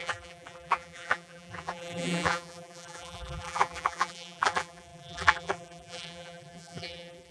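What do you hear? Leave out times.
Handling of a small cardboard jewellery gift box and paper: scattered light clicks and soft rustles.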